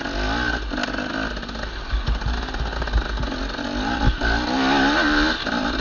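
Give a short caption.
Dirt bike engine revving up and down as the bike is ridden hard over rough trail, its pitch rising and falling constantly.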